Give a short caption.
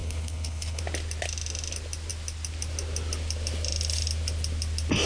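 Hands unhooking a large walleye lying on the ice: a few scattered clicks and knocks of the hook and fish.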